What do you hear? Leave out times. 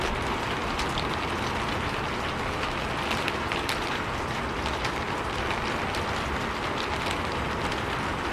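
Steady rainfall.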